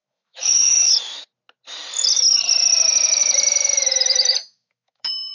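Cordless drill boring pin holes through pecan tenons: a short run of about a second, a brief pause, then a steady run of about three seconds whose motor whine sags slightly under load as the bit cuts. Near the end there is a click and a short bright ringing chime.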